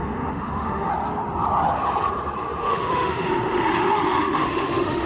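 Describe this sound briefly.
Jet engine noise from military jet fighters flying over in formation.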